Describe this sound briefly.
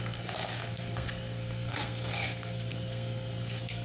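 A kitchen knife cutting and peeling saba bananas on a wooden cutting board: irregular soft clicks and scrapes of the blade against the board and the peel tearing away, over a steady low hum.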